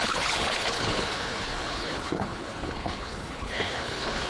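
Shallow creek water running over rocks, with a few short knocks of footsteps on wet stones.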